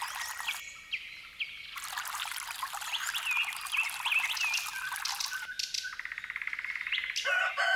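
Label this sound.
rooster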